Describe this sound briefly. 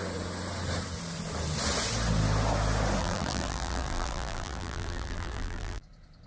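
Off-road SUV engine revving as it drives through a flooded, muddy track, the pitch rising and falling with the throttle.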